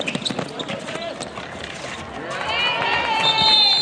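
Outdoor basketball game on a paved court: ball bounces and running footsteps among shouting players and spectators, then a long, loud shout that rises and holds for the last second and a half before cutting off abruptly.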